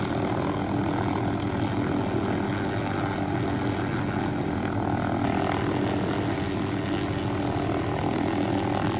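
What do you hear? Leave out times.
MD 500-series helicopter hovering close by, its rotor and turbine running steadily.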